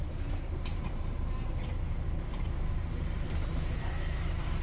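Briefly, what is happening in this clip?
Hybrid double-decker bus heard from inside the saloon while under way: a steady, loud low drone of drivetrain and road noise, with a few sharp clicks and rattles.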